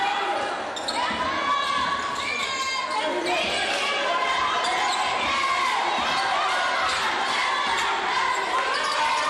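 Basketball being dribbled on a hardwood gym floor during live play, with players and spectators calling out in the gym.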